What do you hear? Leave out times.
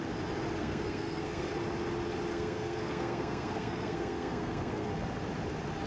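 KTM 250 Duke's single-cylinder engine running at cruising speed, its note drifting gently up and down with the throttle, over a steady rush of wind and road noise. The recording is played at double speed, which raises the pitch.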